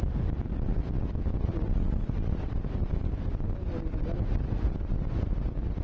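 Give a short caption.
Wind buffeting an open-air phone microphone: a loud, steady low rumble.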